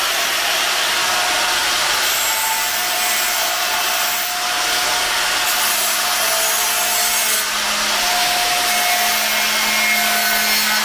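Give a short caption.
Angle grinder running continuously against a galvanised steel brace bar, grinding the zinc coating off ahead of welding.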